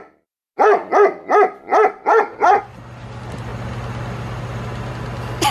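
A small dog yapping seven times in quick succession, about three barks a second, each bark short and arching in pitch. Then a steady low hum of room noise, with a brief scratchy burst near the end.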